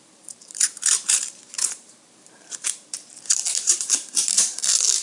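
Close-miked handling of a white plastic GE Cync smart plug: a few scattered plastic clicks and rubs, then, from about three and a half seconds in, a quick run of crackling as its clear protective film is peeled off.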